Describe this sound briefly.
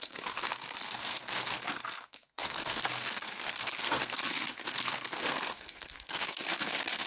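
Clear plastic packaging bags crinkling as hands handle and unwrap pink plastic toy kitchen pieces.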